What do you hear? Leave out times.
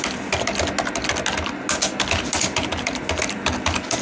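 Typing on a computer keyboard, quick runs of keystrokes broken by a few short pauses.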